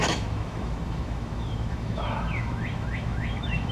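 A short, loud thump right at the start as an item, likely the tire just named, is set down on the ground. Then small birds chirping, a series of short high notes repeated over and over.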